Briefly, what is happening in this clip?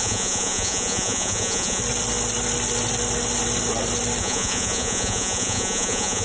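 Steady machine hum with a low, even drone and a constant hiss.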